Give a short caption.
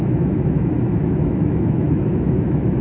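Steady low rumble of a Boeing 737 airliner in flight, heard inside the passenger cabin: jet engines and rushing airflow at an even, unchanging level.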